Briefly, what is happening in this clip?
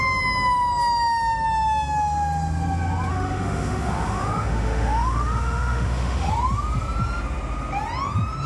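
FDNY fire truck sirens responding.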